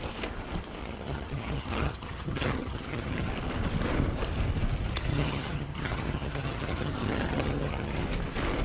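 Wind buffeting the microphone of a mountain bike on a trail descent, over a steady rumble with frequent sharp clicks and knocks as the bike rattles over rough ground.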